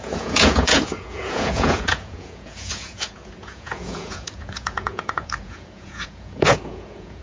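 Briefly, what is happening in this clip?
Scattered clicks and knocks of objects being handled.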